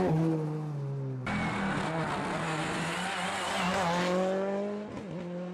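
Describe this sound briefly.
Hill-climb competition cars driven flat out, engines revving high, their pitch dropping at each gear change as they pass through hairpins. Four cars, one after another, in short cuts.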